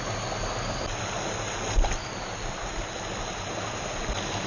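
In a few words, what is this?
stream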